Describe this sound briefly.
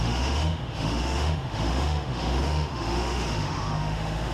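Turbocharged diesel pickup truck engine running hard with a high turbo whistle.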